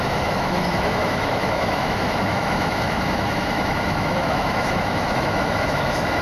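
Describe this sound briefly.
Train running at speed, heard from inside the carriage: a steady rumble of wheels on rails with a faint steady whine.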